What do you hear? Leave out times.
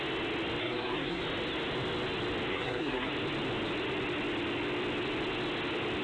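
Syma X5C-1 quadcopter's small brushed motors and propellers buzzing steadily at close range, heard through its own onboard camera, the pitch wavering up and down as the throttle shifts in flight.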